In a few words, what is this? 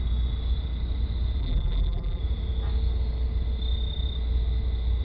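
insects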